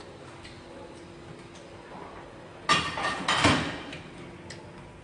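Crunching of a bite of crispy fried pork-fat cracklings: a short run of loud, sharp crunches about three seconds in, lasting just over a second.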